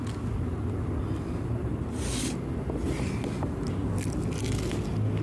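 Raw lettuce leaves being torn and bitten, a few short crisp crackling bursts and clicks, over a steady low rumble.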